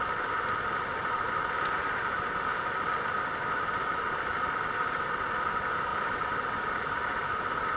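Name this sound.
background noise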